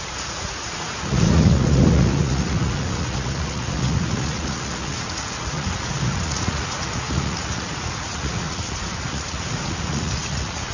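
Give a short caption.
Steady rain falling during a tropical wet-season thunderstorm.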